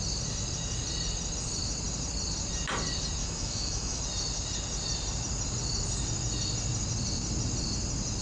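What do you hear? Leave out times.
Insects chirping in a grassy meadow.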